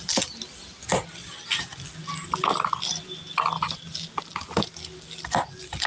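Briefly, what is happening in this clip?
Kitchen knife slicing okra pods on a wooden chopping board, the blade knocking the board with each cut.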